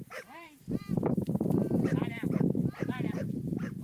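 Dog barking over and over in short, arching barks, over a steady low rumble.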